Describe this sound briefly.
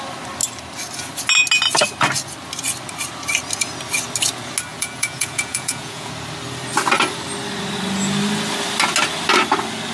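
Metal fork and spoon clinking and scraping against a plate while food in peanut sauce is cut and mixed: a series of sharp, irregular clinks.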